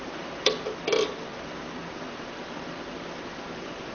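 Handling noise from two wooden Kamaka ukuleles being shifted in the hands: a sharp click about two-thirds of a second in, then a short knock about half a second later, over a steady low hiss.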